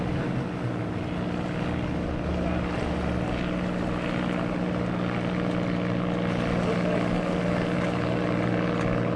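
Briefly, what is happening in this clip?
Boat engines running at low speed, a steady multi-toned drone that slowly grows louder as a boat draws near.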